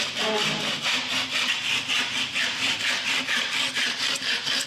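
Wood being worked by hand with quick, even back-and-forth strokes, about four or five a second, in the manner of hand sawing.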